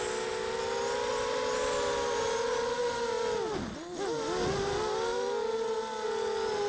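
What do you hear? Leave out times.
Mini quadcopter's brushless motors (Tiger MN1806 2300kv) spinning Gemfan 5030 two-blade props, a steady buzzing whine heard from the camera on the frame.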